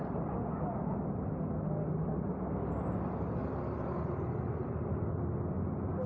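Steady low rumble of roadside traffic and running vehicle engines, with faint voices underneath.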